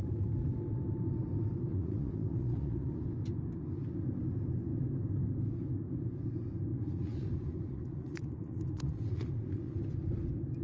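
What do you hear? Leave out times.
Inside a moving car's cabin: steady low rumble of the engine and tyres on a rough, dusty road.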